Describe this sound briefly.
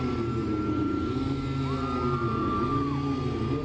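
A live rock band's distorted electric guitars, loud and noisy, with squealing feedback tones that bend up, hold and drop off several times over a thick, churning low end.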